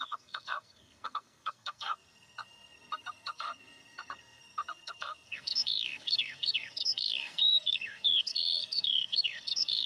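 Red-legged partridge giving short, clipped clucking calls in quick runs. About five and a half seconds in, a crested lark takes over, singing a fast string of loud, descending whistled notes.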